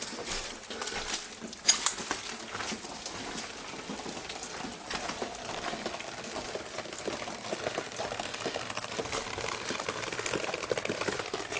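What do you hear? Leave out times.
Pigeons cooing, with irregular clicks and knocks, like footsteps on debris, throughout.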